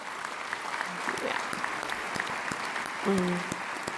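Audience applauding, with separate handclaps standing out from the steady patter. A brief voice sounds about three seconds in.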